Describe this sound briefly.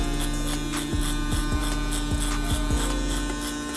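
Caliber cordless hair clipper running without a guard, its blade cutting short hair as a fade is blended up the back of the head; a steady electric hum.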